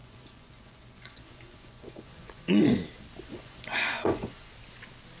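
A man clears his throat loudly just after a swig from a bottle, about two and a half seconds in, then makes a second, breathier throat sound a second later with a sharp click in the middle of it.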